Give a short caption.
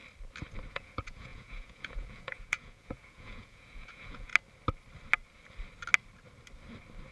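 Footsteps crunching on a rocky scree path, with sharp irregular clicks of trekking pole tips striking stone, over wind buffeting the microphone.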